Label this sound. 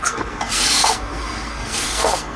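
aerosol spray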